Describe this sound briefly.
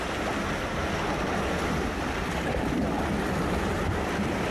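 Sea waves breaking and washing ashore in a steady, rushing wash that swells and eases. Wind gusts hit the microphone now and then as low thumps.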